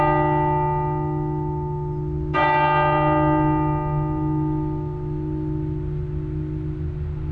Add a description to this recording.
3uhr glocken der kirche st.gereon, soundmap nrw - social ambiences - sound in public spaces - in & outdoor nearfield recordings